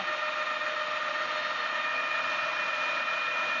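Harrison M400 geared-head engine lathe running, a steady mechanical whine with several constant high tones over a hiss from its motor and headstock gearing.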